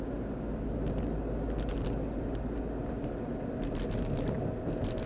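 Car interior noise while driving: a steady low rumble of engine and tyres on the road, with a few scattered light clicks.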